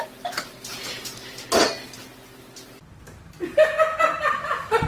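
A few light knocks and a louder thump, then, after a brief gap, a person laughing in quick rhythmic giggles from about four seconds in.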